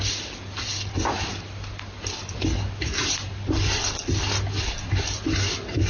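Silicone spatula stirring and scraping sliced almonds around a dry nonstick frying pan, with faint irregular scrapes and light knocks against the pan.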